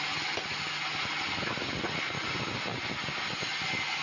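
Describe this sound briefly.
Band sawmill running, its blade ripping lengthwise through a meranti log: loud, steady machine noise with a high whine.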